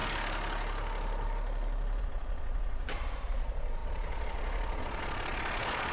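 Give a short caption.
Diesel truck engine idling steadily.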